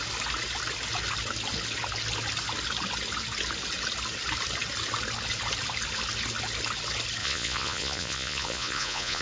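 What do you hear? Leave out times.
Steady trickling of running water, with a low hum underneath.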